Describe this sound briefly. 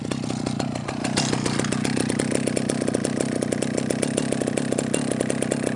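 Husqvarna L65 two-stroke chainsaw engine idling steadily on its own after being revved.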